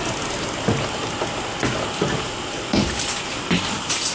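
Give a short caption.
Footsteps climbing a motorhome's entry steps and walking inside.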